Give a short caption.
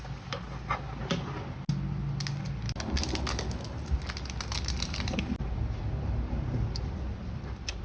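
Close-up handling of a plastic pencil case and accessory packaging: a few light clicks and taps.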